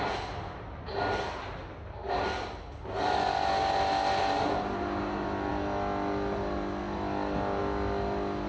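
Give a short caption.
A small electric pressure-washer pump, the kind used to jet-clean an air conditioner evaporator.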